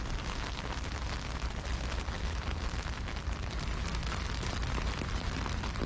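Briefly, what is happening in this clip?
Heavy freezing rain falling steadily, a dense even hiss of drops.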